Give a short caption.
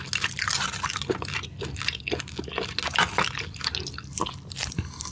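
A person chewing spicy-sauced clams.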